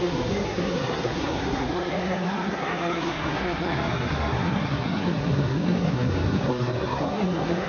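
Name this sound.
passenger train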